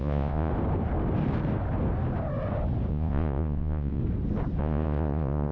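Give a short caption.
Heavy wind buffeting the microphone of a helmet-mounted action camera while skiing fast, at about 50 to 60 km/h, with the hiss and scrape of skis carving over packed snow.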